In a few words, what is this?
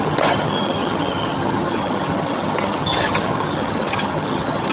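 ambience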